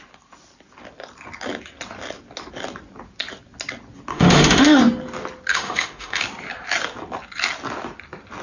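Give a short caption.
Crunchy rolled corn tortilla chips (Takis) being bitten and chewed close to the microphone, a series of short, sharp crunches.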